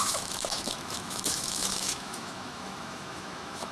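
Trading card pack wrapper being torn open and crinkled by hand: a short squeak of tearing, then a quick run of crackles lasting about two seconds before it goes quiet.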